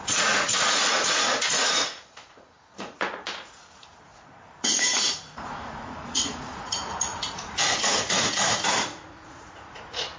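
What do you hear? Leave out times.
An air impact wrench with a 15/16 socket hammers on a mower's blade spindle bolts in four short, loud bursts, rattling as it breaks the bolts loose. Lighter metal clinks from the wrench and parts come between the bursts.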